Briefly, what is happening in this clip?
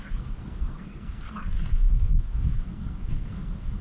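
Small lake waves lapping at the shore, under a low, uneven rumble of wind on the microphone.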